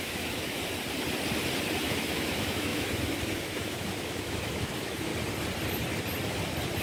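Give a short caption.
Steady hiss of rain falling on wet paving.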